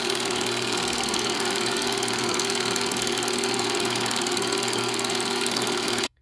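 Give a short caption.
Film projector running with a steady, fast mechanical clatter.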